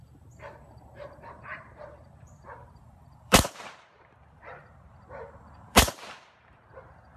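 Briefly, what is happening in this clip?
A 9mm Glock pistol fitted with a Wilson Combat match-grade barrel, fired in its first test shots at a slow, even pace.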